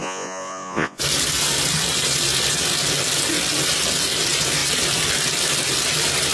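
Bath tap running into a tub, a steady loud rush of water that starts abruptly about half a second in.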